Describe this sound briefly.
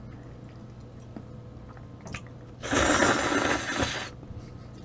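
A man eating wide kalguksu noodles in black-bean sauce.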